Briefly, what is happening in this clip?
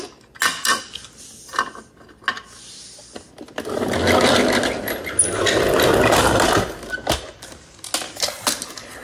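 Plastic toy wheelie bins and a toy garbage truck being handled on a wooden floor: a run of irregular clicks, taps and clatters.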